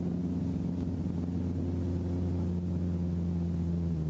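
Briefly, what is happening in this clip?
Helicopter engine and rotor running steadily at close range.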